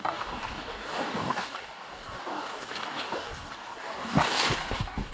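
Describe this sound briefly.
Wind buffeting the microphone and waves lapping against the boulders of a lakeshore, in gusts.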